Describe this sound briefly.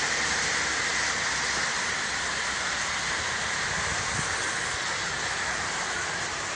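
Steady distant road traffic noise: a constant hiss with a low engine hum that swells and fades.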